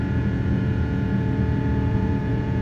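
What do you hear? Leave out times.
Jet airliner engines heard from inside the cabin during the climb after takeoff: a steady low drone with a few steady whining tones over it.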